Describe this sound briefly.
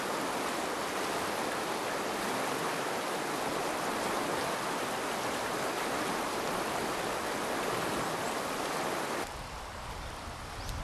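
The shallow Uda River rushing steadily over rocks and stony rapids.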